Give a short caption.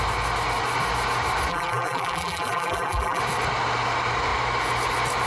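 Airsee GD3 nail dust collector's fan running, a steady rush of air with a low hum underneath, as it draws filing dust through its filter.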